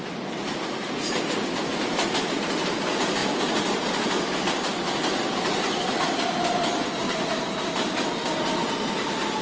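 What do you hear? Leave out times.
New York City subway train approaching on the elevated track and pulling into the station.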